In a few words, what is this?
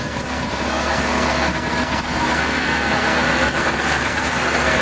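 diesel engine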